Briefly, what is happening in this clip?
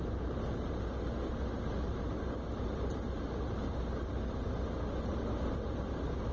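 Semi truck's diesel engine running slowly, a steady low rumble inside the cab.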